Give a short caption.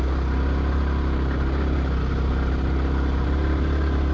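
Yamaha R15's single-cylinder engine running under load on a ride over loose sand.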